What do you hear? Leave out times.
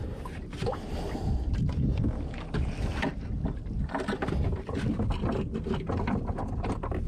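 Sounds aboard a small fishing boat at sea: a steady low rumble with irregular knocks and clatter, and wind buffeting the microphone.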